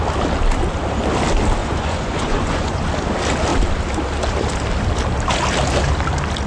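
Shallow river current running over rocks, with wind rumbling on the microphone and a few brief splashes as a small trout is landed in the shallows.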